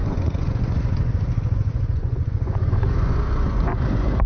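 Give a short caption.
Motor scooter's engine running steadily under a heavy low rumble as it rides a rough dirt track.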